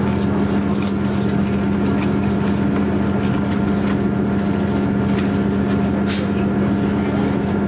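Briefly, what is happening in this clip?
Interior of a diesel passenger train running along the line: a steady engine drone with several hum tones over wheel and rail noise.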